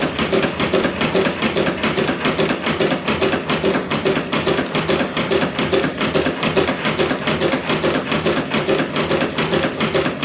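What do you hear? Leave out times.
Homemade twin solenoid engine running at a steady speed, its solenoids snapping their plungers in turn to drive a heavy flywheel.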